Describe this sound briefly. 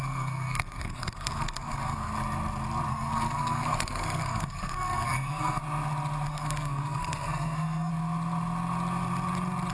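Yamaha FZX250 Zeal's 250 cc inline-four engine running while riding.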